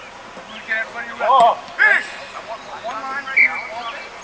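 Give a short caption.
Indistinct shouting of coaches and players across a football practice field: several separate calls.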